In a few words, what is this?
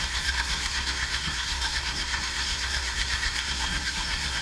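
starter motor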